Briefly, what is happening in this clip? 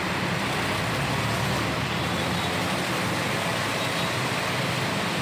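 Heavy rain pouring steadily as a dense hiss, over road traffic and vehicle engines running.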